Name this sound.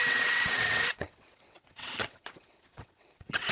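drill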